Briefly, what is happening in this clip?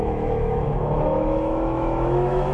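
Car engine heard from inside the cabin while driving at about 45–55 mph on a winding road, its pitch rising and falling as the throttle opens and closes through the curves.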